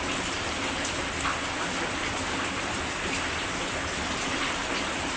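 Refined vegetable oil poured into a hot frying pan and sizzling softly: a steady low hiss with faint scattered crackles.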